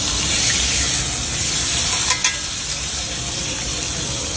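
Steak and garlic sizzling steadily in a cast-iron pan over hot charcoal, with two sharp clicks a little over two seconds in.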